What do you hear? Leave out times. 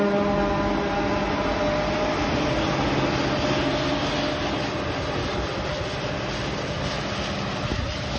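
Claas Jaguar 950 forage harvester chopping grass for silage.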